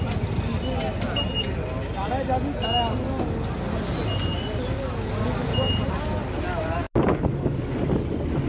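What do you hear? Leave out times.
Bus engine and road noise, with passengers' voices over it, as the bus moves.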